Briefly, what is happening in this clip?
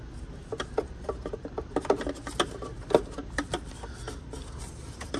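Cartridge oil filter and its plastic housing cap being fitted back onto a Hyundai Avante AD diesel engine by gloved hand: scattered light clicks, knocks and rubbing of plastic parts, irregular rather than rhythmic.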